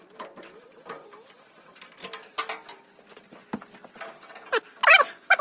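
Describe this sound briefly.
A cloth rag rubbed and wiped over a painted steel panel, with scattered light knocks and clicks of handling.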